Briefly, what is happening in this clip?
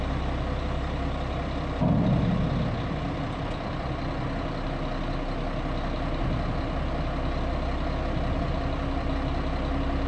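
A 2000 Mack RB dump truck's diesel engine running steadily with the dump bed raised on its hydraulic hoist.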